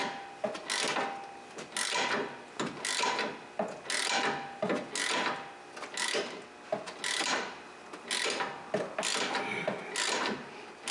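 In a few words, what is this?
ratchet wrench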